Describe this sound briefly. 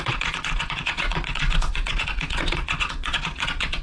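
Fast continuous typing on a mechanical keyboard with lubed Zealios V2 62g tactile switches, in an aluminium KBDfans Tofu 60% case with an aluminium plate and GMK keycaps. It is a dense run of keystroke clacks, broken by a few brief pauses.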